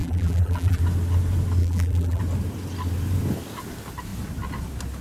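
Safari vehicle's engine running with a steady low drone, which drops away about three seconds in.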